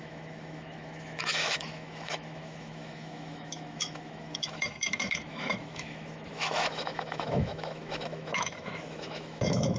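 Metal clinks, knocks and scraping as a steel tie rod end and its castle nut are handled against a cast iron steering arm, with the loudest knock near the end. A steady low hum runs underneath.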